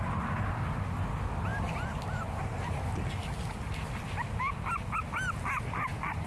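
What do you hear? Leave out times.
Boston Terriers yipping while play-wrestling.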